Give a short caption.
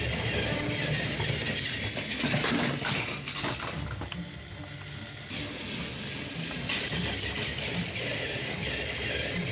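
Battery-powered Plarail toy train motors and gearboxes whirring and grinding as two engines push against each other on plastic track.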